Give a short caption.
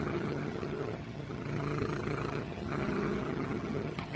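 Domestic cats purring close to the microphone, one cat after another, with the sound changing abruptly between them.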